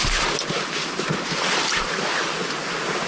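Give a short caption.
Scattered crunching and snapping of twigs and brush in snow.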